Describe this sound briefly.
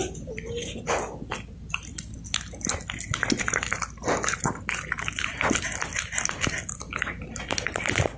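A dog chewing and biting pieces of bread-wrapped sausage, close up: wet smacking and crunching in quick, irregular clicks.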